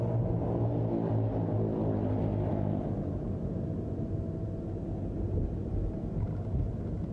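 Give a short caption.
Car engine and road noise heard from inside the cabin.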